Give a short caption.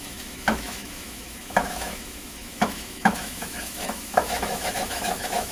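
Wooden spoon stirring and scraping scrambled eggs around a frying pan, knocking against the pan a handful of times at irregular intervals, over a faint sizzle of the eggs cooking in bacon grease.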